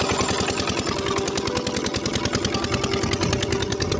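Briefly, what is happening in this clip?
Small single-cylinder engine of an irrigation water pump set running steadily, a fast, even knocking beat.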